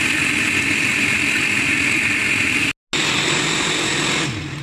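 Kenwood blender motor running at speed, blending cooked rice, sugar and water into a smooth liquid. The sound drops out for an instant about three seconds in, and near the end the motor winds down, falling in pitch, and stops.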